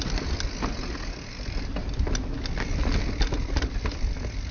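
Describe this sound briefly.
Loud wind rumble on the microphone from a fast mountain-bike descent, with the rattle and knocks of a Giant Reign mountain bike running over rough, rocky ground.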